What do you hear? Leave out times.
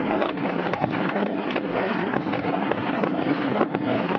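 Fireworks display in a dense barrage: a continuous crackle and rumble of rockets going up and shells bursting, with many sharp bangs overlapping and no let-up.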